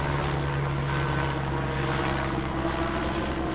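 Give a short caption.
Small propeller aircraft flying low overhead, its engine running steadily.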